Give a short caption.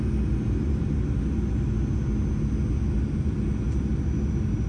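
Steady cabin noise of a Boeing 737-800 in flight: the hum of its CFM56-7B turbofan engines and rushing airflow, a constant low drone with no change in pitch.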